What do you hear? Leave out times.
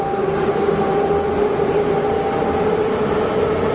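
Warsaw metro train running through the tunnel as heard from inside a car, the rumble of its wheels under an electric traction motor whine that rises slowly in pitch as the train picks up speed out of a station.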